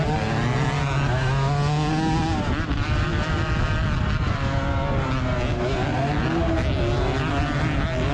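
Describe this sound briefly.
Motocross dirt bike engine heard on board, revving up and falling off again and again as the rider accelerates, shifts and slows through the track.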